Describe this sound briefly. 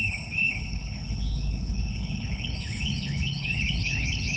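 Outdoor ambience: a steady high-pitched insect drone.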